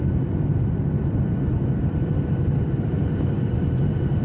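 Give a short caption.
Boeing 737-800 cabin noise in flight: a steady, unchanging rumble of the CFM56 engines and airflow.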